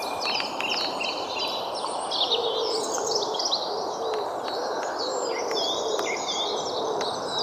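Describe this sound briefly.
Several small birds chirping and singing throughout, many short high calls overlapping, over a steady low background noise.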